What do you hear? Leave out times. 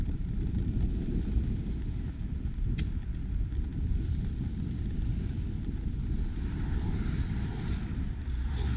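Wind buffeting an action camera's microphone while cycling: a steady low rumble.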